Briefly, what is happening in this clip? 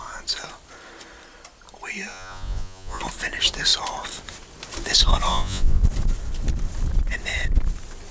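A man whispering in hushed stretches, with low rumbles under it at times.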